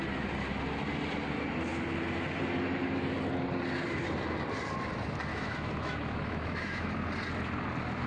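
Steady rumble of diesel truck engines running close by, with a constant low hum and a few faint held tones rising over it now and then.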